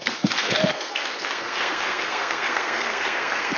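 Audience applauding: a few scattered claps at first, quickly filling out into steady applause from the whole room.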